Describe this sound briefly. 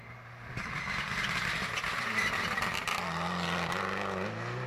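Rally car approaching and passing at speed, its engine running hard at high revs. The pitch steps up and down several times.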